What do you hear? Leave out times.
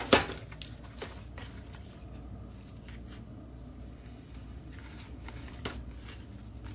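Hands sorting and lifting slices of raw beef in a bowl.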